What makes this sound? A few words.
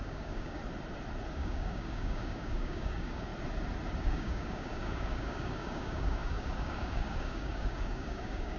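sea waves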